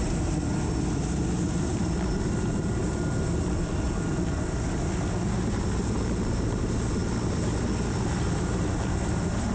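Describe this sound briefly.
Helicopter running steadily close by: a continuous loud rotor and engine sound whose pitch wavers slowly.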